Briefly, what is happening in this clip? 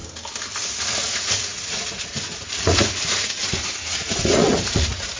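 Clear plastic shrink-wrap being torn and peeled off a cardboard box and crumpled in the hands.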